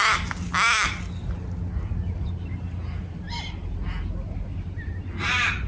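Crow cawing: two loud harsh caws back to back in the first second, a few fainter calls in the middle, and another caw starting near the end.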